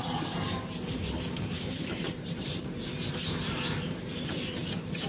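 Hand screwdriver turning a screw into the sheet-metal shield of a laser printer's formatter board, making faint, high, squeaky scrapes in short repeated strokes, a few a second.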